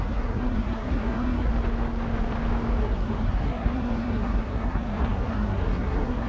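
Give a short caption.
Skyhunter RC airplane's electric motor and propeller, heard from the onboard camera in level cruise flight: a steady hum at one unchanging pitch, with wind rushing over the airframe and microphone.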